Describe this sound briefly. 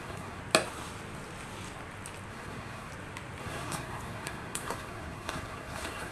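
Metal spoon stirring wet dosa batter in a stainless steel bowl: soft wet squishing with scattered clinks of the spoon against the bowl.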